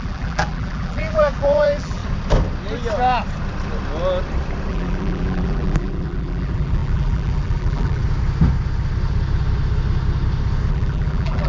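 Isuzu tipper truck's diesel engine running steadily under load, towing a wrecked car up a boat ramp on a chain, with a few sharp knocks along the way.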